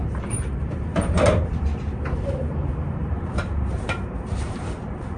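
A closet door being opened and things inside the closet being handled: a few light knocks and clatters, the loudest about a second in.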